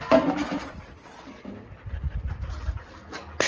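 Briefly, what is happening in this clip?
Several dogs panting close by as they mill around.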